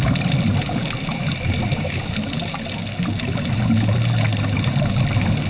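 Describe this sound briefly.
Muffled underwater rumble picked up through a camera housing in shallow water.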